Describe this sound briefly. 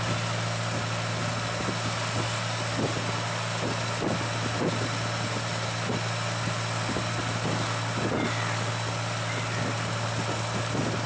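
Rice combine harvester's engine running steadily while it cuts paddy, a constant low drone with scattered short knocks and clicks.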